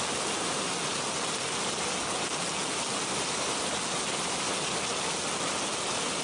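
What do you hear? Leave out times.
Steady, even hiss of falling water, with little low rumble.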